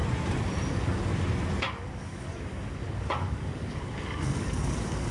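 A 1956 Chevrolet two-door sedan's engine running with a steady low rumble as the car drives slowly past. Two sharp clicks come about two and three and a half seconds in.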